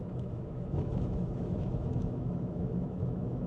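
Steady low rumble of a car's engine and tyres heard from inside the cabin while driving, getting a little louder about half a second in.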